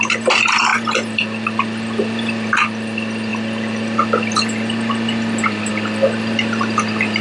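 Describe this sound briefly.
Backhoe loader's diesel engine running steadily, with irregular sharp knocks and rattles of soil clods and stones as the bucket digs out the pile hole.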